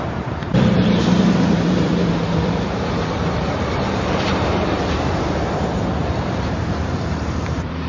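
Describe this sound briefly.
Diesel semi-trucks passing on a road, engines running steadily under road noise.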